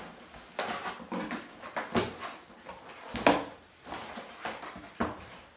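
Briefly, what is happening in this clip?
Tape seal on a cardboard box being ripped and the flaps pulled open: about half a dozen short rasping tears and scrapes, with cardboard rustling between them.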